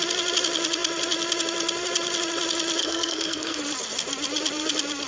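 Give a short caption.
Grundig CB 100/E cassette tape drive running with an opened cassette: a steady motor hum with a couple of mechanical clicks.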